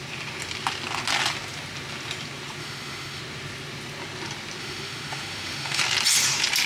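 Someone drinking from a plastic squeeze sports bottle: quiet sips and swallows over a steady low hum, with a louder rush of noise near the end as the drinking stops.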